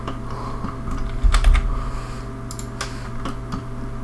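Scattered key presses on a computer keyboard, a few irregular clicks and taps in small clusters, over a faint steady hum.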